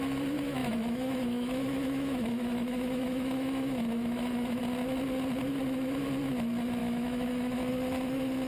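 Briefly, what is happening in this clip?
Honda S2000 four-cylinder engine of a Fouquet four-wheel-drive rally car, heard from inside the cockpit, running hard at high revs. Its pitch dips and steps several times as the car is driven flat out on a dirt stage.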